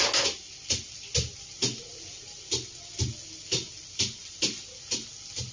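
Steel spatula scraping and knocking against a black kadai about twice a second while an onion mixture is stirred and fried, over a steady sizzle.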